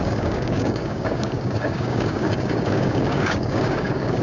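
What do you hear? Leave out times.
Mitsubishi Lancer Evolution VI rally car heard from inside the cabin at speed on a gravel stage: its turbocharged four-cylinder engine running under load over steady road and gravel noise.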